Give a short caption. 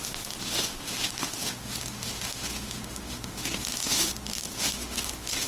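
Fishbowl slime, clear slime packed with small plastic fishbowl beads, being squeezed and pressed by hand. It gives a steady run of dense, crunchy crackles.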